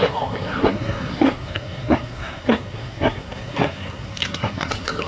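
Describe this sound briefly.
Crunchy cookies being bitten and chewed, a string of short, irregular crunches.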